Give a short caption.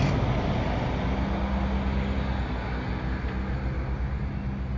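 Motor vehicle engine running.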